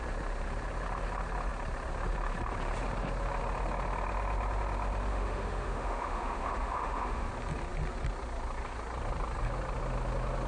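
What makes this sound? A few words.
truck engine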